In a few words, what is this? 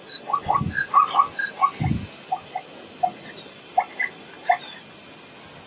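animal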